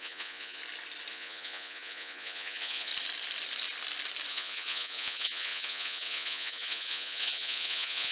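Seasoned black sea bass frying in hot clarified butter in a skillet. It makes a crackling sizzle that grows louder about two and a half seconds in, as the fish goes into the pan.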